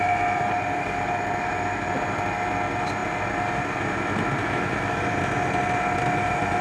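Bench drill press running with a steady whine, its small bit boring into a block of wood.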